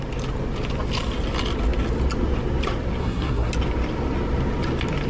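Steady low rumble of a car idling, heard inside the cabin, with a few faint crunches of crispy fried chicken being chewed.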